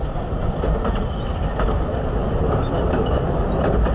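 Ffestiniog Railway narrow-gauge steam train rolling slowly past, its locomotive and small carriages running on over a low rumble. Sharp wheel clicks over the rail joints come about every half-second to second.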